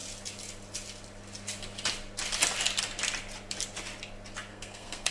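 Crackly rustling of baking parchment on a metal baking tray in quick irregular bursts, as oiled parsnip slices are sprinkled with salt from a jar and turned over by hand on the paper. A low steady hum runs underneath.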